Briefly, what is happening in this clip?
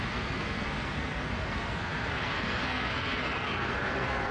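Steady low rumble of road traffic and vehicle engines.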